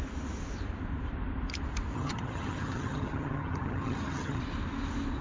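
Steady low rumble of road traffic, with a few faint clicks about one and a half seconds in.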